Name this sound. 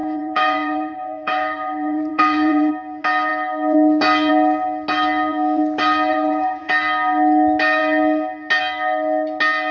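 church bell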